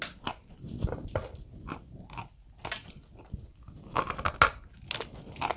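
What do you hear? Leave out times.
Close-up biting and chewing of dry, powdery white mineral lumps: a dense, uneven run of sharp dry crunches.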